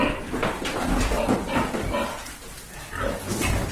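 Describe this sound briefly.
Piglets squealing in short, irregular cries as they are caught and held up by the rear legs.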